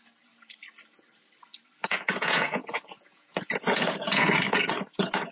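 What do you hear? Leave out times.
Light clicks and clinks of small metal pliers and cuticle cutters working a wire earring hook.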